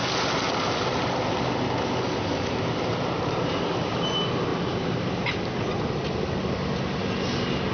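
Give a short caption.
A Monighan 9W walking dragline running steadily as it works its loaded bucket.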